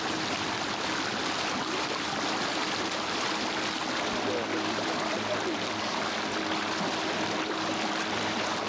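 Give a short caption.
Boat motor running steadily under way, with water rushing past the hull.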